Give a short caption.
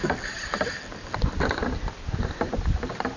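Knocks and clatter of rod, net and gear against a plastic fishing kayak, with water sloshing, as a musky is brought to the landing net.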